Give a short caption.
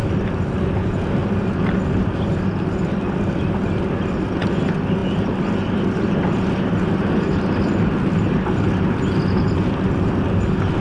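Vehicle engine running steadily with road noise, a constant low hum that holds without any change in speed or pitch.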